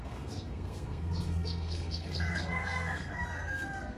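A rooster crowing once, a long call of about a second and a half that drops in pitch at the end, over a low steady hum.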